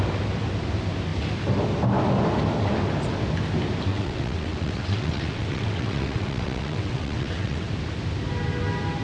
St. Sebastian, Ackerstraße, Berlin, Deutschland - St. Sebastian church, Ackerstraße, Berlin - Waiting for the mass
St. Sebastian church, Ackerstraße, Berlin - Waiting for the mass.
[I used an MD recorder with binaural microphones Soundman OKM II AVPOP A3]
Deutschland, European Union, 10 January 2006, ~17:00